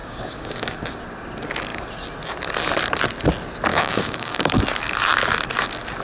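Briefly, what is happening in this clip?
Dyed gym chalk chunks coated in cornstarch being squeezed and crumbled by hand.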